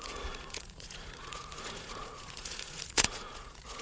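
A plastic mailer envelope being pulled and torn open by hand: faint rustling of the plastic, with one sharp tearing snap about three seconds in. The mailer is hard to tear open.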